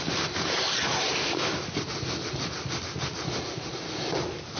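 Hand screwdriver turning the clamp screw of a plastic hollow-wall electrical box in drywall: a dry scraping rub with many small ticks and a couple of sharper clicks near the end, as the clamp lips draw tight behind the board to lock the box in place.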